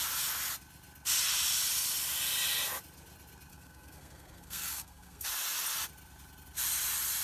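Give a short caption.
Airbrush spraying in repeated bursts of hissing air, short flicks and longer passes, as the trigger is pressed and released, over the steady hum of its small compressor running.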